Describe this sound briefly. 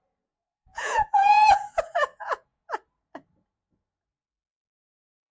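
A woman laughing hard.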